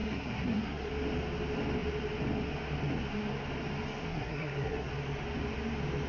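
Kone hydraulic elevator car travelling upward, heard from inside the car: a steady low hum of the running drive with a thin, steady tone above it.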